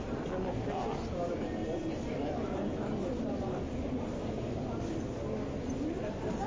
Maastricht, Pays-Bas - Water mill
Into narrow cobblestones streets, a German tourists group is visiting Maastricht. I'm entering into a bakkery, behind there's an enormous water mill. At the end, a Spanish tourists group leaves with the bikes.
Maastricht, Netherlands, 20 October 2018